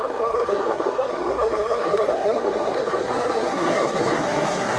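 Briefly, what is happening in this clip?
Electric-hauled passenger trains running through a station, heard as a loud, steady rush and rattle of coaches passing.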